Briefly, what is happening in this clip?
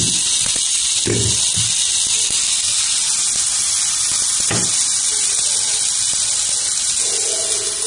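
Antique alarm clock movement running down with its anchor (escapement) removed.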